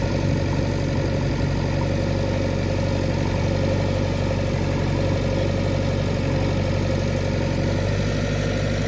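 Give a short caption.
JCB 3DX backhoe loader's diesel engine running steadily while the backhoe arm digs.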